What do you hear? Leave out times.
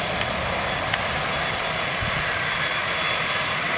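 Airbus A320 jet engines running as the airliner rolls past and away down the runway. The sound is a steady engine noise with no distinct events.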